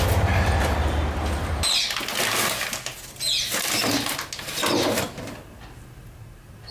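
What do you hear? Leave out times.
A paper bag and plastic wrapping being handled, rustling and crinkling in several short bursts.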